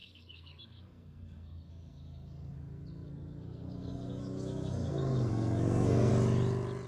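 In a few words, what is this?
motorcycle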